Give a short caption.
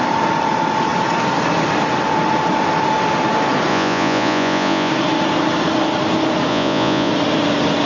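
Helicopter underwater egress trainer being lowered into a pool: a steady mechanical rush from the overhead hoist, with a faint steady whine, and water churning as the cabin goes under.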